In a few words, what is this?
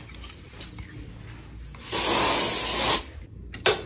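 spray can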